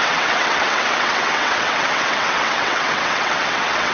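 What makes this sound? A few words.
applause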